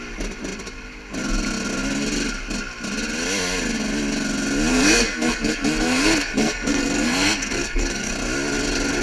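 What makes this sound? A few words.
dirt bike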